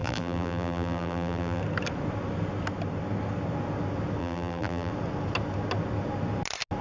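Handling noise from a handheld camera: scattered sharp clicks and ticks over a steady low background hum. Near the end a brief hiss is followed by a split second of silence.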